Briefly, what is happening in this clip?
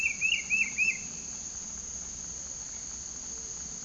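Summer insects trilling steadily in a high, continuous chorus.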